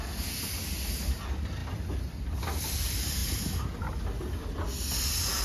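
NZR Ab class steam locomotive moving slowly, hissing steam in regular surges about every two to two and a half seconds. Heavy wind rumble on the microphone runs underneath.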